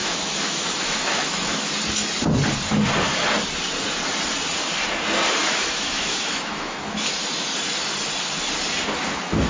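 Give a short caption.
Knocks, thuds and scrapes of a heavy wooden loudspeaker cabinet being handled, its lid opened and shut. The handling comes in two bouts, with a quieter stretch of steady hiss between them.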